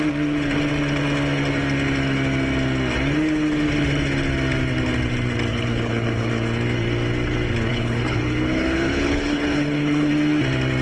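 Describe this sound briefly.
Motorcycle engine running at road speed, its pitch dipping and rising again several times, over a steady rush of wind.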